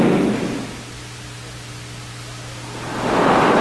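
A rushing noise fades out within the first second, leaving only a faint low hum of the old soundtrack. A rushing rumble swells back in from about three seconds in.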